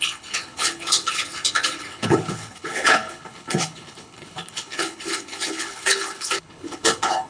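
Handling of a bare steel motorcycle fuel tank: a knock as it is set down on a table about two and a half seconds in, then small metal clicks and scrapes as its filler cap is worked.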